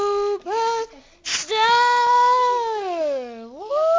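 A woman singing long, held, wordless notes; the last one slides slowly down in pitch and turns sharply up near the end.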